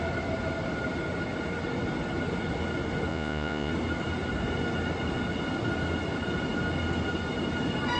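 Electric commuter train moving past along a station platform: a low rumble of wheels under a steady high whine. Just before the end a new whine starts and slowly rises in pitch.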